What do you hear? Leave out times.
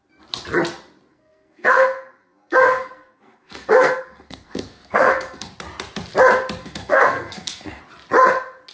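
A dog barking: about a dozen single barks at uneven gaps.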